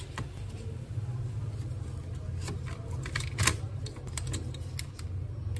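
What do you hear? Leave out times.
Irregular light clicks and taps from plastic laptop parts or keys being handled, over a low steady background.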